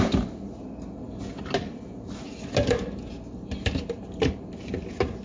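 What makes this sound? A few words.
water tap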